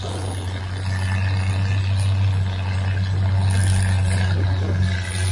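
Antique tractor engine running steadily under load, pulling a weight sled, growing slowly louder as it comes closer.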